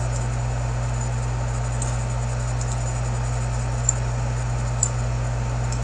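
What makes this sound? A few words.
computer mouse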